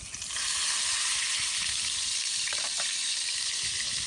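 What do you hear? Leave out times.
Pork frying in bubbling fat in an electric skillet, a steady sizzle with the occasional click of a spatula against the pan as the pieces are turned.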